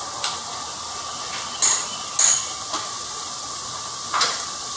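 About half a dozen faint, sharp metal clicks and taps as fingers fumble a carburetor mounting nut onto its stud in a tight space, the sharpest about two seconds in.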